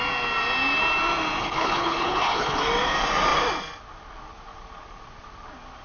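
Small electric motor and gear drive of an RC scale Land Rover Defender 90 whining, its pitch wavering up and down with the throttle and rising briefly before it cuts off about three and a half seconds in.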